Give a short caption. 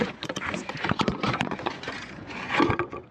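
The electric rollerblade suit crashing and tumbling on asphalt.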